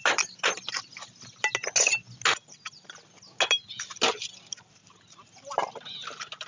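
Steel trowel tapping and knocking on fired clay bricks and scraping mortar while bricks are laid and bedded: a string of sharp, irregular clinks and knocks. Near the end a short wavering call is heard.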